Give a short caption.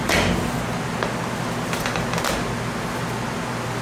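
A metal tray knocks against a steel chocolate-cutting frame as it is shifted and lifted.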